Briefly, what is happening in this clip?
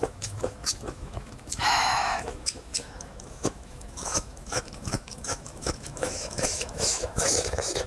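Close-miked chewing of chili-coated meat strips, with many sharp wet mouth clicks and small crunches.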